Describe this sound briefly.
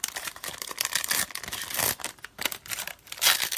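Foil wrapper of a Pokémon Sun and Moon booster pack crinkling and tearing as it is worked open by hand: a dense, irregular run of sharp crackles.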